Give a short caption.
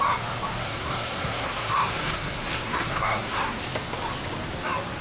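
Chickens clucking in short, repeated calls.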